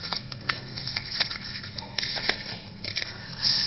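The Arduino Uno's small retail box being opened by hand: scattered light clicks and rustles of the packaging and the paper inside, with a louder rustle near the end.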